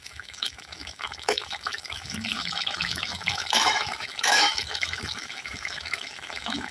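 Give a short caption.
Chicken curry simmering and bubbling in a steel kadai.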